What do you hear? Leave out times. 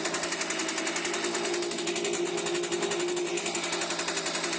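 Simson KR 51/2 Schwalbe moped's single-cylinder two-stroke engine running steadily at idle with a fast, even beat, its pitch wavering only slightly.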